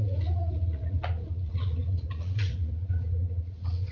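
Steady low room hum, with a few soft clicks and rustles of a hand drawing a card from a jar. The sharpest click comes about a second in, and a faint voice murmurs near the start.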